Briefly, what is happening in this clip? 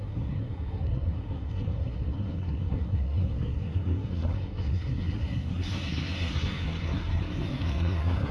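New York City subway train running on elevated track.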